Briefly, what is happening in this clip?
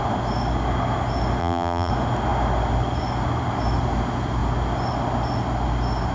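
A cricket chirping.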